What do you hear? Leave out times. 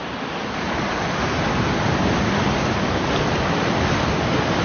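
Ocean surf washing and breaking against a lava-rock shore, a steady rushing that eases off briefly mid-way and swells again, with wind on the microphone.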